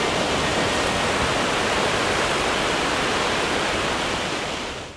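Steady rushing sound of sea surf on the shore, fading out about five seconds in.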